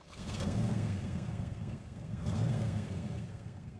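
Car engine revving twice, about two seconds apart, each rev swelling up and then easing off.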